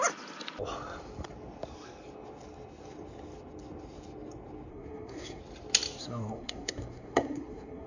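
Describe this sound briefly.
An Indian Challenger's intake snorkel being worked loose and pulled out of the air box by hand.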